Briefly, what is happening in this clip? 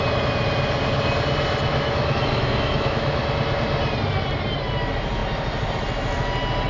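MAN NG313 bus under way, heard inside the passenger cabin: the MAN D2866 LUH24 diesel drones steadily while a driveline whine from the Voith D864.3E automatic gearbox rises and falls in pitch with road speed.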